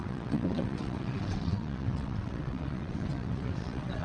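Steady low rumble of a vehicle engine running, with people talking in the background.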